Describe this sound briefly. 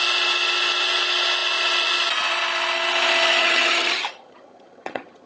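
Cordless drill running as it bores pilot holes into pine 2x2 lumber.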